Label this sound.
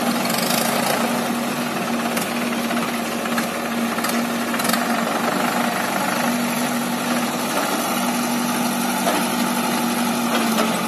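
tractor engine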